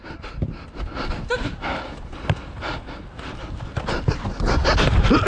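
Heavy panting of a footballer running hard, close to the microphone of the camera he wears. There is one sharp knock about two and a half seconds in, and a short laugh near the end.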